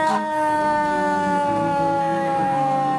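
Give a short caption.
Fire truck siren sliding slowly and steadily down in pitch, winding down after a quick rise.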